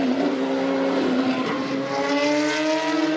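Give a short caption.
A single-seater formula race car's engine at high revs.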